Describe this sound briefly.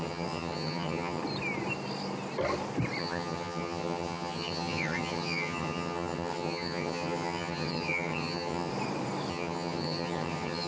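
Bush ambience of insects chirping in a steady run of short, high pulses, with scattered short bird chirps and a faint steady low hum.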